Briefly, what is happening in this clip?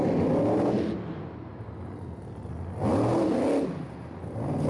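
Monster truck engines. First a steady low engine rumble.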